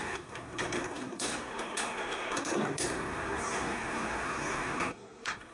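Videocassette deck's tape mechanism running, a steady whirr with scattered clicks and clunks. It cuts off a little over four and a half seconds in, followed by two sharp clicks of a deck's transport button being pressed.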